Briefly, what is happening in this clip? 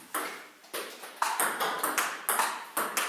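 Table tennis balls clicking off paddles and bouncing on the table in quick succession during backhand practice.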